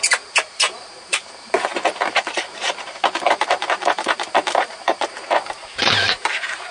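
Kittens' claws scrabbling and scratching in a plastic laundry basket lined with a blanket: a quick, irregular run of sharp clicks and scratches. Near the end there is one louder rustling bump.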